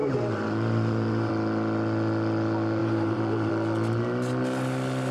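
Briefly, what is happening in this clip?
Portable fire pump engine running hard, driving water into the attack hoses.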